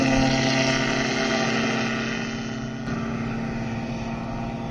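A small engine running steadily with an even droning tone, getting slightly quieter over the first three seconds and then holding.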